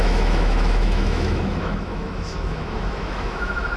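Steady low rumble of a Hakone pirate-ship sightseeing cruise boat under way, with a rushing noise over it that eases a little about one and a half seconds in. A thin, steady high tone starts near the end.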